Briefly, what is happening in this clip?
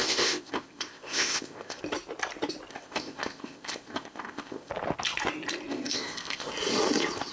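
Close-miked chewing and crunching of big spoonfuls of bibimbap made with crunchy radish salad and bean sprouts, in irregular bites with occasional short clicks of a metal spoon.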